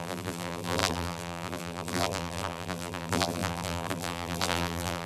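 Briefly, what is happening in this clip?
International Harvester 46 square hay baler running under power with hay being fed in.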